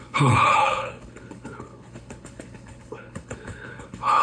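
A man lets out a loud, heavy sigh about half a second in, its pitch falling, as he reacts to the burn of a very hot sauce. Faint rustling and ticks follow. A second short breathy exhale comes near the end.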